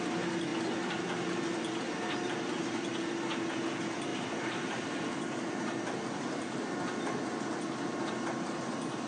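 Sheetfed offset printing press running steadily: a continuous mechanical din with a constant hum and light, irregular ticking and clatter.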